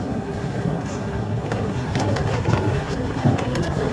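Volvo FH 440 truck's 13-litre six-cylinder diesel engine running steadily under way, heard from inside the cab, with road noise and faint scattered clicks.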